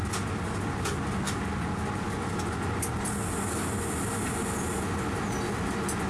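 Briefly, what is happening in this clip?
Train running through a tunnel, heard from the driver's cab: a steady low hum from the locomotive with wheel and running noise on the rails.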